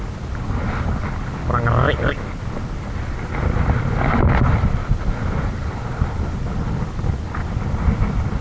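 Steady low wind and sea noise on open water, with a faint voice about one and a half seconds in and a short louder sound near the middle.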